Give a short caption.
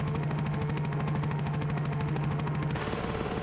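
A small boat's engine running steadily at speed, with a fast, even chugging.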